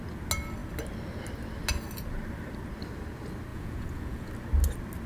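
Metal spoon clinking against a bowl while scooping pozole soup: a few light clinks, some with a short ring.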